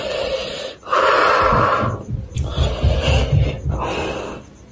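A woman breathing hard through her mouth from the burn of extremely hot chili: a string of heavy, gasping breaths, the longest and loudest about a second in, then several shorter puffs.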